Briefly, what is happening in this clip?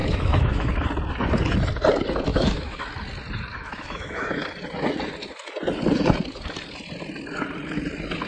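Mountain bike ridden down a rough enduro trail: uneven tyre rolling noise over the ground, with knocks and rattles of the bike over bumps.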